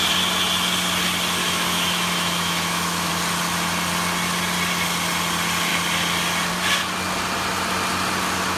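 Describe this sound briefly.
Large circular-blade sawmill running steadily with an even low hum.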